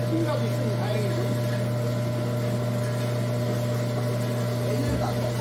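Electric food grinder's motor running steadily with a low hum while grinding pear, apple and radish fed into its hopper.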